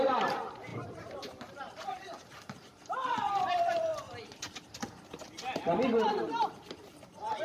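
Voices shouting over a basketball game on an outdoor court, one long falling call about three seconds in and more shouts near the end, with scattered sharp knocks and footfalls from play on the court.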